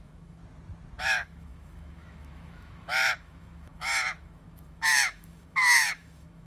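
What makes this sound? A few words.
magpie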